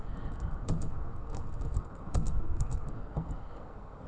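Computer keyboard keys being pressed: a string of about a dozen irregular, separate clicks, with a low muffled bump a little past the middle.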